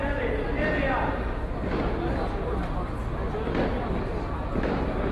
Qingdao E. Rd., Taipei City - occupied the Legislative Yuan
Walking through the site in protest, People and students occupied the Legislative Yuan
Binaural recordings